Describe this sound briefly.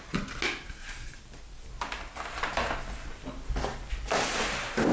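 Cards and a cardboard game box being handled on a table: scattered light taps and rustles.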